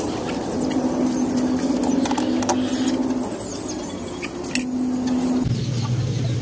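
Scattered metallic clicks and clinks of a wrench working the carburetor's nuts and fittings. A steady low hum runs underneath; it stops and restarts a few times and drops to a lower pitch near the end.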